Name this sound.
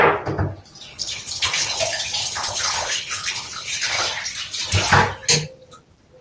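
water tap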